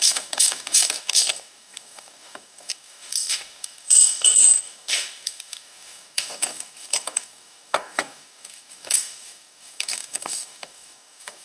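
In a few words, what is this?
ratchet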